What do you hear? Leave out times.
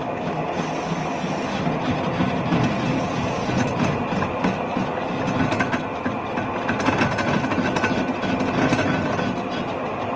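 Short bursts of stick arc-welding crackle on a steel propeller-shaft yoke over a steady hum.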